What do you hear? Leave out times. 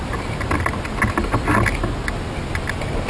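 Chipmunks shucking corn: irregular crackling and clicking as they work at the cob.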